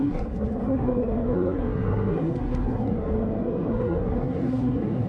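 BMW 335i's N54 twin-turbo inline-six heard from inside the cabin under hard acceleration. The engine pitch climbs, drops at upshifts about half a second in and again near three seconds in, then climbs again and levels off near the end.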